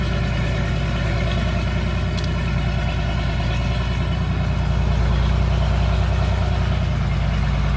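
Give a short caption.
SAME Laser 110 tractor's diesel engine running steadily at low revs.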